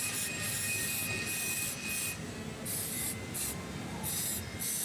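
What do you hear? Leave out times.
Aerosol spray cleaner hissing from a can in many quick, short bursts.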